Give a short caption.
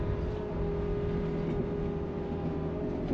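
Takeuchi TB260 mini excavator's diesel engine running steadily as it digs, with the bucket scraping and rocks clattering and knocking as rocky soil is scooped and dumped.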